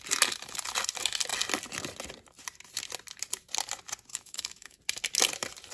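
Foil wrapper of a Panini Donruss Optic football card pack crinkling and tearing as it is ripped open and the cards are slid out. The crackling is dense and irregular and dies away near the end.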